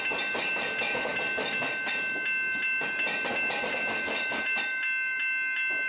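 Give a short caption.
Melbourne Metro suburban electric train running past a level crossing, its wheels clacking regularly over the rail joints, while the crossing's alarm bells ring steadily throughout.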